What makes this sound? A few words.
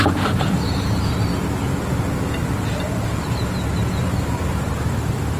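knife chopping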